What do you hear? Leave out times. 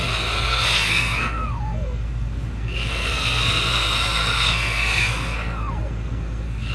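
Cockatoo hissing next to a person's ear.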